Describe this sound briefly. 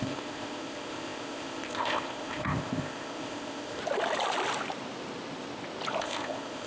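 Water splashing at the bank in several short bursts.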